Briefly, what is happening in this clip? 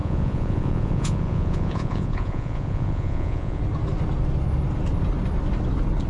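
Semi truck engine running, heard from inside the cab of a Peterbilt 579 while driving, its low drone swelling and easing as the 13-speed manual is shifted through the gears. A few sharp clicks stand out over it.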